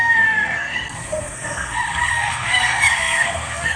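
A gamecock crowing: one long call about a second long at the start that drops in pitch at its end, followed by fainter calls from other fowl.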